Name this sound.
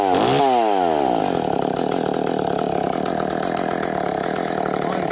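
chainsaw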